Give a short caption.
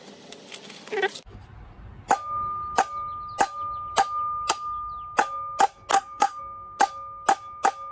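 Hammer tapping on the steel shaft of a Jeep Cherokee XJ blower motor to drive it out of the plastic fan's hub.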